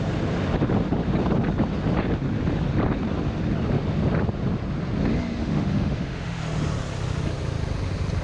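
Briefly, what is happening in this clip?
Heavy wind buffeting on a motorcycle rider's camera microphone, with a KTM Duke 125's single-cylinder engine running underneath.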